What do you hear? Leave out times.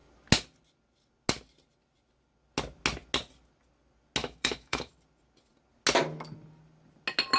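Hammer blows on a Dyson SV10 cordless vacuum's motor unit, knocking at a part that is pressed in and can only be driven out by striking. About a dozen sharp, irregular knocks, several in quick threes, a couple of them with a brief metallic ring.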